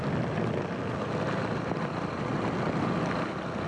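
Motorcycle riding through heavy rain on a flooded-wet road: a steady rush of wind on the microphone mixed with rain and the hiss of tyres throwing up spray.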